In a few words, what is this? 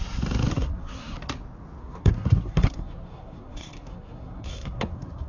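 drill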